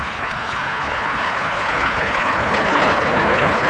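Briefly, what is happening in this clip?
A Boeing 747's four jet engines at climb power as the airliner climbs away just after takeoff: a steady rushing jet noise that wavers slightly in loudness.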